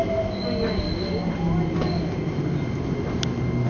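Keikyu New 1000 series train's Toyo IGBT-VVVF inverter whine falling in pitch as the train brakes and slows, over wheel and rail running noise, heard from inside the passenger car.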